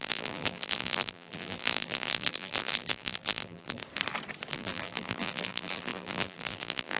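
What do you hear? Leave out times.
Open wood fire crackling, with a dense run of sharp snaps and pops.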